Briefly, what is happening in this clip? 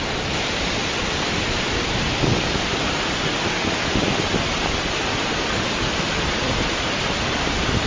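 Waterfall pouring steadily: a constant, even rush of falling water.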